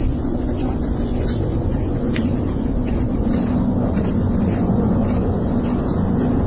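Insects buzzing in a steady, continuous high-pitched drone, with a low rumble and the scuff of footsteps on a dry dirt trail beneath.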